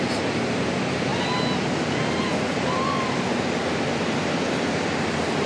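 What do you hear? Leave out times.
Steady rushing of wind and churning water.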